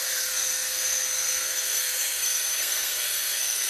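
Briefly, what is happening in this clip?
Handheld mini grinder (rotary cutting tool) running continuously with a steady high whine, cutting away the rear cover of a car headlight reflector housing.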